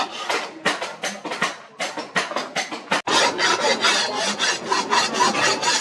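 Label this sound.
file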